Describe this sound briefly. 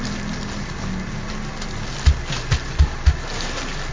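Plastic-gloved hands pressing and spreading sticky seasoned rice over a sheet of gim (dried laver), a soft crackly rustle of gloves and rice, over a low background hum.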